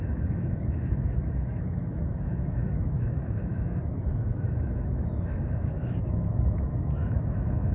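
Distant Boeing 737-800 with CFM56 jet engines at takeoff power, a steady low rumble as the airliner rolls down the runway.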